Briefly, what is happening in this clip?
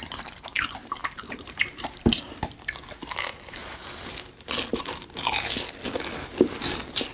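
Close-up eating sounds of deep-fried Korean corn dogs (Myungrang hot dogs): irregular crisp crunches of the fried batter as it is bitten, and chewing.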